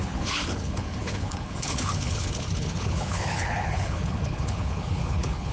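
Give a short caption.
Steady low machine rumble inside a parked Boeing 737's powered-up flight deck, with a few sharp handling clicks and the rustle of a rain jacket as someone moves about.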